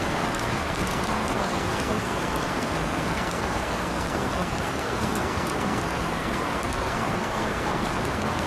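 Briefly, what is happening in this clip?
Steady rain: an even hiss with scattered small drop ticks throughout.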